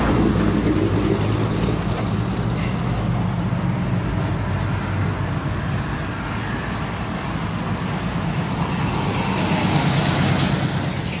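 Classic cars' engines running as they drive past one after another, starting with a yellow early-1950s Ford pickup close by. The engine sound eases off, then swells again as a second old car passes about nine and a half seconds in.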